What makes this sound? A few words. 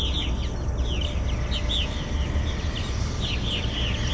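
birds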